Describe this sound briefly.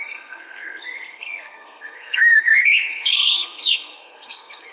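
Male Eurasian blackbird (Turdus merula) singing.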